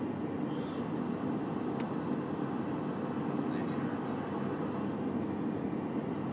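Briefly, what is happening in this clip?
Steady rumble of road and engine noise inside a moving car, with a few faint clicks.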